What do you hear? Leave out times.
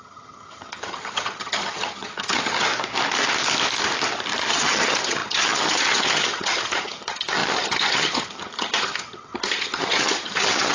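A plastic tortilla chip bag crinkling as hands handle it and pull it open at the top seam.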